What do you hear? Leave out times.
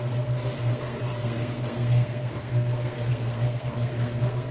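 Steady low hum of a running motor or appliance, with a thin steady whine above it.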